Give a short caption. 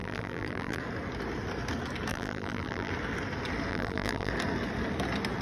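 Model train running on its track.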